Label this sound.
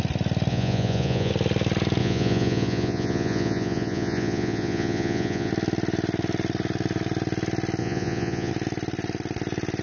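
tractor engine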